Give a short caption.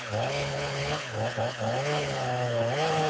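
Echo CS501P two-stroke chainsaw idling.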